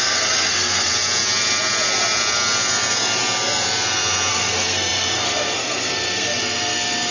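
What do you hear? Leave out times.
Hoyun automatic CNC three-blade ceramic tile cutting machine running: a steady electric hum and buzz of its motors and cutting blades as tiles pass through under water spray.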